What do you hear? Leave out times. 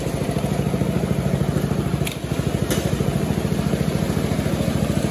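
Commercial Snapper self-propelled push mower's engine running steadily while its drive is engaged, the new drive ring now pulling without slipping.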